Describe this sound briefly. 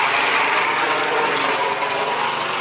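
Gas-powered Legend Force walk-behind string trimmer running as it is pushed through dirt and weeds.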